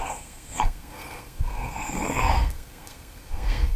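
A man breathing, with one long breath out about halfway through and a fainter one near the end.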